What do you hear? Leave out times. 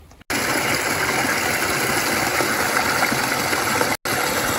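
A small rocky woodland brook flowing over and between boulders, a steady rush of water.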